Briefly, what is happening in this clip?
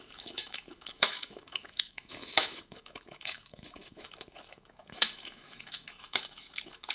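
Metal spoon clinking and scraping against a metal serving tray heaped with rice and lamb: a scattered series of sharp clicks, a few louder than the rest, among the softer sounds of hands pulling meat apart.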